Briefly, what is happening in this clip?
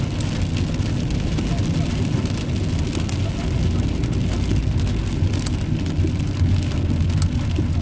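Car cabin noise while driving on a wet road in rain: a steady low rumble of engine and tyres, with faint light ticks of rain.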